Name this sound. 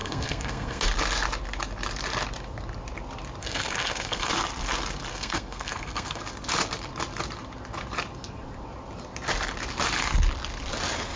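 card pack wrapper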